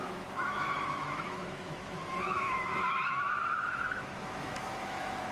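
Car tyres squealing three times as the car corners hard through an autocross cone course. The last squeal is about two seconds long and wavers in pitch. Underneath runs the steady sound of the engine pulling.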